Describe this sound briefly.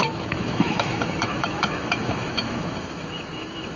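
Perforated metal skimmer scraping curry from a metal pot and knocking against the pot and the coconut shells.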